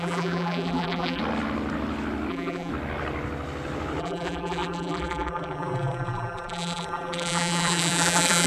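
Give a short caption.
Propeller-driven engine of a radio-controlled model warbird flying low passes. The engine note drops in pitch each time the plane goes by, several times over.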